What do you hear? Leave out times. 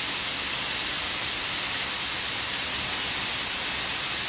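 Standing Metropolitan steam locomotive venting steam with a loud, steady hiss.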